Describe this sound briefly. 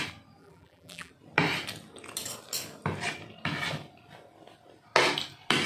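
Noodles being slurped in repeated short bursts, with chewing and a metal fork and spoon clinking and scraping against a ceramic plate.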